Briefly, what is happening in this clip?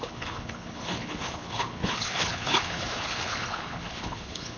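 Food-preparation handling sounds: scattered clicks, knocks and scrapes from hands working with coconut shells, a metal bowl and bananas.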